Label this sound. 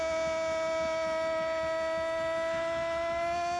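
commentator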